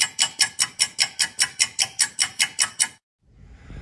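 Stopwatch ticking, sharp even ticks about five a second, stopping a little after three seconds in.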